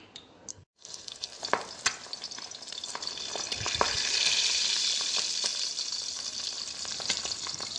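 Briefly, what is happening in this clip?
An egg frying in hot oil in a wok: a loud, steady sizzle with scattered pops and spatters.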